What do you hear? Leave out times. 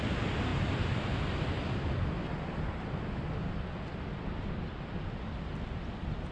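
Wind rushing over a head-mounted action camera's microphone while cycling, a steady low buffeting.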